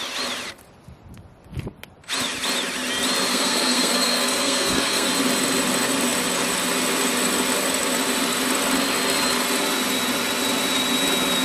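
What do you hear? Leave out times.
Cordless drill with a step drill bit boring through the steel side plate of a tractor loader bucket.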